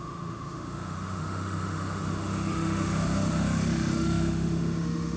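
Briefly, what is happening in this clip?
A motor vehicle's engine passing by.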